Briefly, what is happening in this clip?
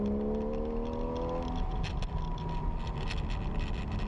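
Porsche 911 GTS's flat-six engine heard from inside the cabin while driving, over steady road noise. Its note climbs in pitch under throttle and falls back several times.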